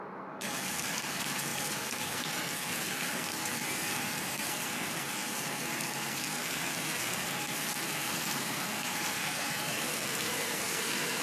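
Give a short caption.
Heavy rain pouring onto a wet street and pavement: a steady, loud hiss dotted with splashes.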